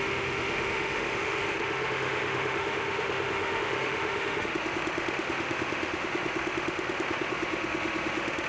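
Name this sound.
generator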